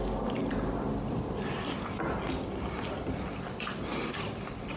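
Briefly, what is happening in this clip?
Close-miked chewing and mouth sounds of a person eating rice with her fingers, with scattered small smacks and clicks.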